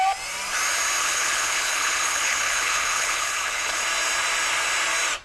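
Ryobi cordless drill spinning a rubber decal-eraser wheel up to speed with a rising whine. The wheel then runs steadily against wheel-weight adhesive foam on a car wheel's rim, rubbing it off, and stops near the end.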